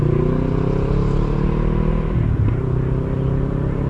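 Motor vehicle engine running and slowly rising in pitch as it accelerates, with a brief break about two and a half seconds in before the note climbs again.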